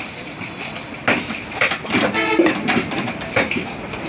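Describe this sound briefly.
Irregular sharp knocks and clicks from butchering beef on a wooden chopping block.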